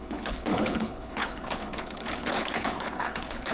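Irregular plastic clicks and knocks from the panels and covers of a Kyocera copier being handled during disassembly, with a sharper knock about half a second in.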